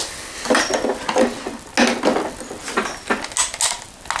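Clicks and plastic knocks of a hair dryer's mains plug being pulled from one AC socket of a BougeRV Fort 1000 portable power station and pushed into the other. About eight separate sharp taps, with no motor running.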